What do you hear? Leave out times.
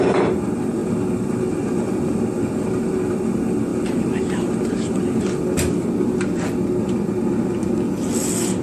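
Cordless drill with a small twist bit boring centre holes into the ends of a firewood blank, marking its centres for mounting on a lathe. It comes in a few short bursts.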